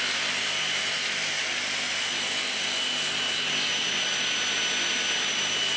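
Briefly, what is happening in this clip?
Table saw running steadily with a constant high whine.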